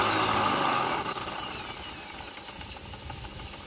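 Homemade barrel-lapping spindle running: an electric motor driving a drill chuck and barrel through a belt and pulleys, its speed set by a light dimmer. The motor whine glides in pitch at first, then the machine winds down, fading over about two seconds.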